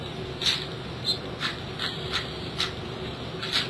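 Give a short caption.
QJ 2x3x3 Domino puzzle cube being turned by hand.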